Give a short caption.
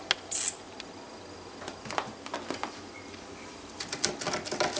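Fingers scratching and rustling on the sisal-rope post of a cat tree, a quick run of dry clicks and scratches that comes in two spells.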